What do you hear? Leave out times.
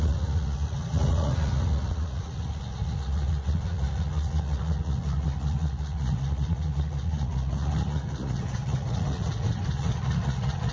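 Air-cooled flat-four engine of a VW Kombi idling steadily, just started after the van had sat unused for a while with its battery charged.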